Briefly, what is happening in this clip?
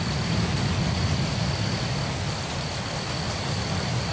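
Crickets trilling in one steady high-pitched note over a low rumble.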